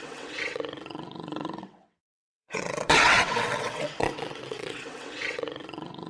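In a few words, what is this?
big cat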